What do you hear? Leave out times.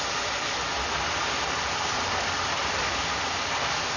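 Rice-flour murukku spirals deep-frying in hot oil in a nonstick wok: a steady sizzle of bubbling oil.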